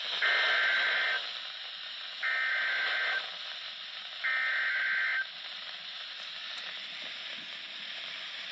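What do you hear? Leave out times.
NOAA Weather Radio Emergency Alert System signal played through a handheld weather radio's speaker over steady static hiss.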